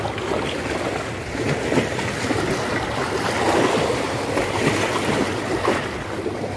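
Small sea waves washing and lapping, with wind on the microphone; a steady, rushing noise that swells a little in the middle.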